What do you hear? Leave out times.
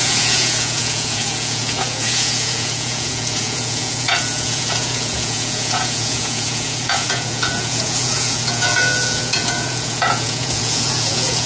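Oxtails searing in olive oil and butter in a cast-iron skillet, a steady sizzle.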